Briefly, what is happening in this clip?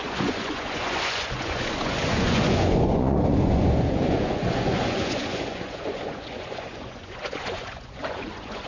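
Small waves washing in and out over shallow water and sand at the shoreline.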